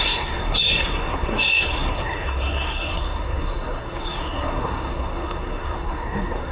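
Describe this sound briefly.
Flowing stream water.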